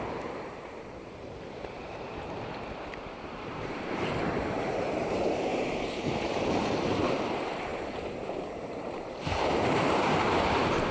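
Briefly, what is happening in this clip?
Sea surf breaking on the beach.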